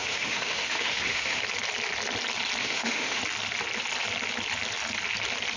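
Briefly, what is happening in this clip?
Fish pieces shallow-frying in hot oil in a pan on medium heat: a steady, fine crackling sizzle, with a few faint clicks of a metal spatula against the pan.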